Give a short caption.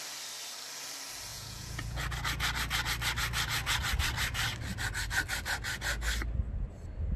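Sanding of a wooden axe handle made of Millettia leucantha: two spells of quick, rhythmic rubbing strokes.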